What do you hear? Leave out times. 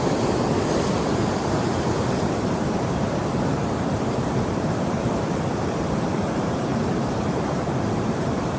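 Water rushing over a small rocky weir, a steady noise.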